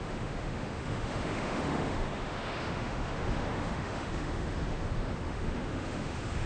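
Sea waves washing onto the beach, with wind buffeting the microphone. The surf swells up twice, about one and a half seconds in and again near the end.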